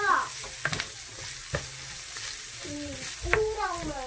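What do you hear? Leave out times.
Chicken and sliced onions sizzling in a nonstick frying pan while a wooden spatula stirs them, knocking and scraping against the pan at an irregular pace over a steady hiss.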